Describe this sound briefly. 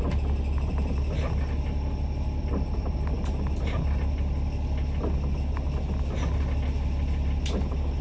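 Alexander Dennis Enviro500 MMC double-decker bus engine idling with a steady low rumble, heard from inside the upper deck while the bus stands at a red light.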